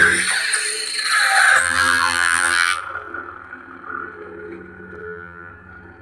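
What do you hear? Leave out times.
A lightsaber's CFX soundboard playing through its 28mm speaker.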